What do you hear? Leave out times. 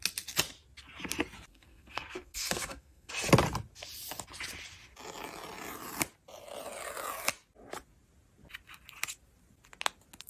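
Packaging being unboxed by hand: plastic protective film peeled and torn, cardboard and paper handled, making many short clicks and scrapes.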